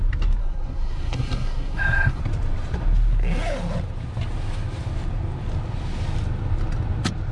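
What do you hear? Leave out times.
Car cabin noise while driving slowly over a rough dirt lot: a steady low rumble from tyres and engine.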